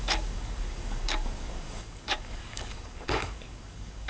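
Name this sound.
clock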